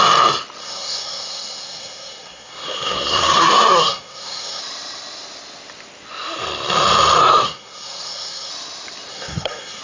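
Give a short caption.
A sleeping man snoring loudly.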